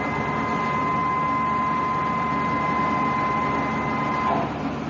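Heavy-duty CNC lathe running: a steady mechanical hum with a high whine that cuts off about four and a half seconds in.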